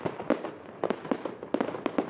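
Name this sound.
fireworks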